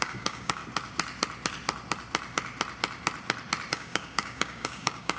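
One person clapping hands at a steady pace, about five claps a second, over a faint steady hiss.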